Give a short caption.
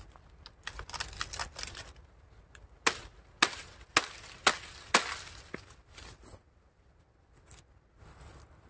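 Rustling.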